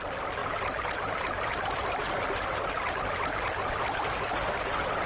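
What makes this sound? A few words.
flowing water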